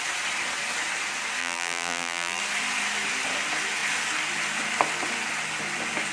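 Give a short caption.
Onion, ginger and garlic masala sizzling in hot oil in a frying pan while a steel spoon stirs and scrapes it, with sharp clicks of the spoon against the pan now and then.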